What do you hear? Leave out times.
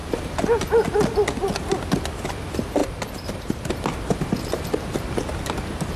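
Horse hooves clip-clopping on a hard surface: a long, irregular run of fairly faint hoofbeats.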